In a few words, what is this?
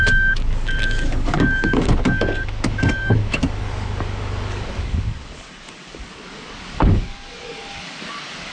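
car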